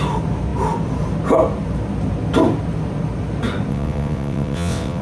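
A man's short, sharp grunts as he forces out the last reps of a heavy dumbbell bench press, about one a second, the two loudest near the middle. A steady low hum runs underneath.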